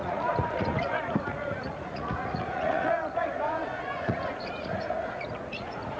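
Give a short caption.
A basketball dribbling and bouncing on the hardwood court, with sneakers squeaking in short high chirps, over the steady murmur of an arena crowd.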